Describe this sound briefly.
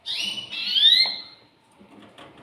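Canary chirping.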